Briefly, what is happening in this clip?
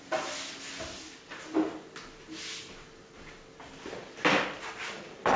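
Furniture being handled: a few separate knocks and short scrapes as a metal-legged dining chair is moved at a wooden table.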